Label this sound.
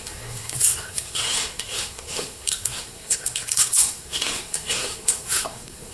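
snack bag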